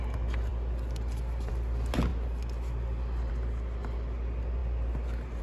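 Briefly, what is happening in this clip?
Plastic push clips being popped out of a car's plastic cover by hand.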